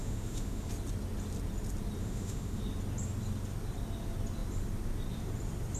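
Insects chirping outdoors, short high chirps recurring about every half second, over a steady low rumble.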